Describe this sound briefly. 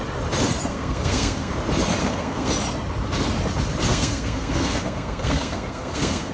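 Triple Crown RoadRailer train passing at close range.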